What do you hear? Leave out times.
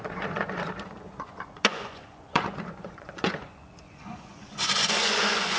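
Water from a garden hose running into a plastic wash bucket.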